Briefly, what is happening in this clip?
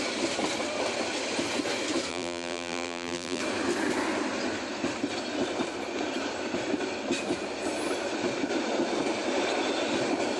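Bangladesh Railway intercity passenger coaches rolling past close by, steel wheels clattering on the rails in a loud, steady, rapid clickety-clack.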